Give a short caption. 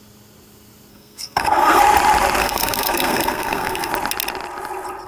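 Traxxas Slash Ultimate RC truck's brushless electric motor and drivetrain running hard, heard through the onboard GoPro, with many clicks and rattles.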